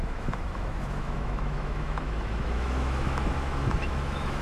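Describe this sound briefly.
Fire engine's diesel engine running as the truck drives, its pitch stepping up and down a few times with gear changes.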